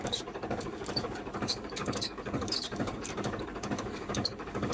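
Tractor engine running at a steady low hum while it pulls a laser land leveller, with many irregular small clicks and rattles over it.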